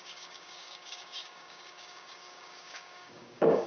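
Soft, scratchy rubbing of a cloth wiping oil over a faceted mahogany wood block. A little over three and a half seconds in, a single sharp wooden knock as the block is set down on the wooden workbench.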